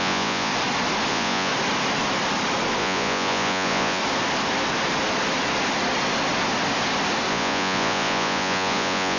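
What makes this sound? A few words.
jet engine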